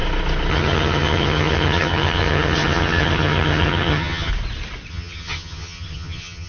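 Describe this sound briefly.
Safari jeep's engine running steadily at idle.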